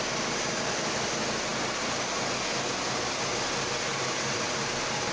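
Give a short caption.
Corded electric hair clipper buzzing steadily as it is run over a man's mustache and chin, trimming off the facial hair.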